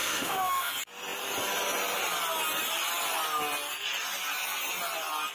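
Handheld electric angle grinder (Lepon) with a grinding disc running against a steel katana blade, grinding along its edge. Steady motor whine and grinding hiss, broken off briefly about a second in.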